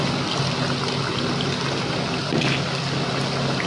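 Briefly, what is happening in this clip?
Hot oil sizzling and bubbling in a metal frying pan as spoonfuls of gram-flour pakora batter are dropped in. A few sharp clinks of the spoon against the pan.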